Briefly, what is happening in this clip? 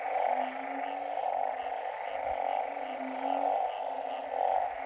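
A chorus of frogs calling from a rain-filled puddle.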